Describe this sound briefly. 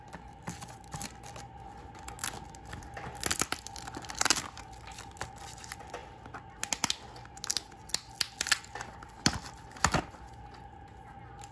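Clear packing tape being ripped and peeled off a cardboard box, with the crumpled tape crinkling, in a series of short irregular rips. The box is taped all over.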